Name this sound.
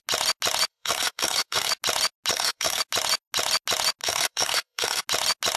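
camera shutter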